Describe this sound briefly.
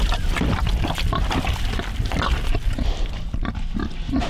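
Hogs grunting and rooting, many short grunts and snuffles, over a low rumble on the microphone.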